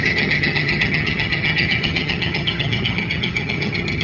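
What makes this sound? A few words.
engine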